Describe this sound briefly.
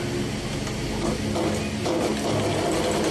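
Janome N3000 electric sewing machine running steadily as it stitches the reverse leg of a four-step buttonhole.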